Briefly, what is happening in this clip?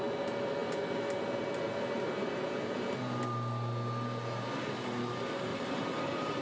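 A 1981 Kirby Heritage 1 upright vacuum cleaner running on carpet: a steady motor hum with a higher whine over it, its pitch stepping up and down a few times as it is pushed.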